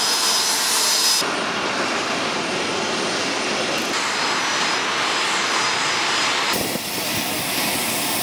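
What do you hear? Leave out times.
Jet aircraft engines running on an airport apron: a loud, steady noise with a thin high whine. It changes abruptly several times.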